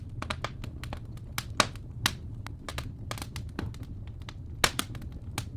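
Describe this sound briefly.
Log fire in a fireplace crackling.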